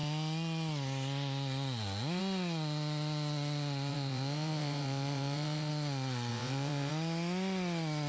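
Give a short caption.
Gas chainsaw cutting into the maple's trunk at full throttle, its pitch dipping and recovering as the chain bites into the wood.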